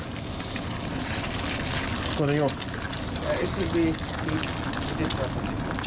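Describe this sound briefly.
Eggs frying on a hot flat-top griddle.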